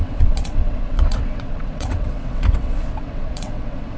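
Computer keyboard keys and mouse buttons clicking at uneven intervals, often two clicks close together, over a low steady hum.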